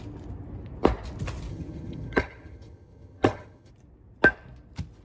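A seax chopping into a firewood log on a chopping block: four sharp strikes about a second apart, then a lighter knock near the end.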